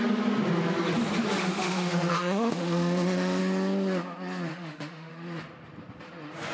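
Rally car engine at full throttle, its pitch stepping and climbing through the gears, then dropping away sharply about three and a half seconds in as the throttle closes. A string of crackles and pops follows, and the engine note builds again near the end.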